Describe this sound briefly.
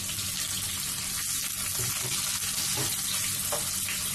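Chopped red onions hitting hot oil in a nonstick frying pan.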